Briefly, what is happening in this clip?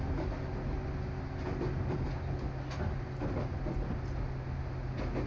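Tsurumi Line electric train running, heard from inside the carriage: steady running noise and low hum, with the clack of wheels over rail joints.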